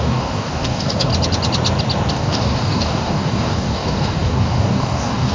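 A songbird sings a quick trill of high notes starting about half a second in, ending in a short lower trill, over a steady low background rumble.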